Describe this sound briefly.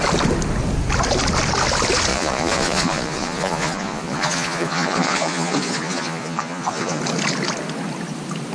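Water splashing as a hooked smallmouth bass thrashes at the surface while being reeled in to the kayak, with wind buffeting the microphone.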